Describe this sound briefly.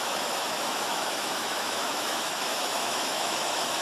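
A waterfall over 20 metres high, its water pouring over the rock lip and rushing down to the pool: a steady, unbroken rushing noise.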